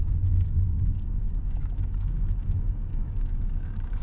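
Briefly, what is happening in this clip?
Car driving along a road, heard from inside the cabin: a steady low rumble of tyres and engine, with faint light ticks now and then.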